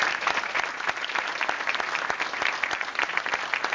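Audience applauding: many people clapping together in a steady round of applause.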